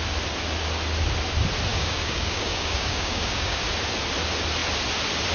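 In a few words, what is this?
ambient noise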